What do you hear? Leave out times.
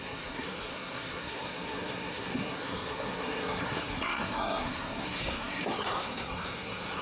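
Hikers forcing their way through dense undergrowth: rustling leaves and brush with a few sharp snaps and clicks, over a steady hiss.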